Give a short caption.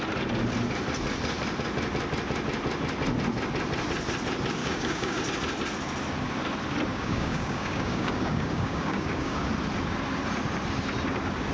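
Hydraulic breaker on a demolition excavator's long boom hammering concrete: a fast, steady clatter of blows.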